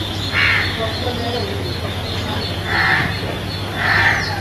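A bird calling faintly: three short, harsh calls spread a second or so apart.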